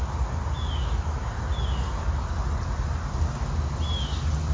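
Four short, high bird chirps, each falling in pitch, spaced unevenly about a second or more apart, over a steady low rumble.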